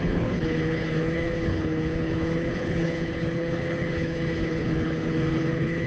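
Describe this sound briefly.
A 2004 Polaris Pro X 550 snowmobile's two-stroke twin running steadily at trail speed through an aftermarket Snow Stuff exhaust can, over a rushing noise.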